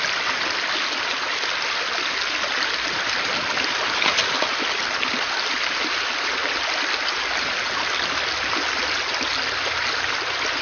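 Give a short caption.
Shallow stream riffle rushing steadily over rocks.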